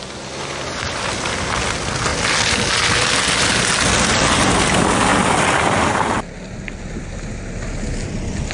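Mazda CX-5's 2.2-litre diesel and its tyres on wet mud, growing louder as the SUV drives up and passes close, with wind on the microphone. The noise cuts off suddenly about two-thirds of the way through, leaving quieter wind noise.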